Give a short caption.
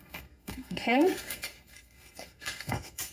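Plates of a manual die-cutting machine being handled as the die-cut sandwich comes apart.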